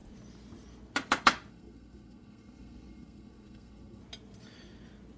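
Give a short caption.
Kitchen clatter of dishes and utensils.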